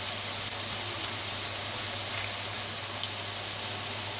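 Small whole goby fish deep-frying in a wok of oil thickened with a little cornstarch to keep it from spattering: a steady sizzle with a few sharp crackles, late in frying as the fish turn golden and crisp.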